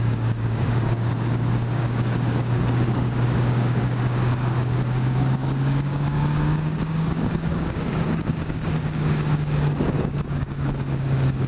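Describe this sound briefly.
Motorcycle engine running at cruising speed, heard from the rider's own bike with wind rushing past.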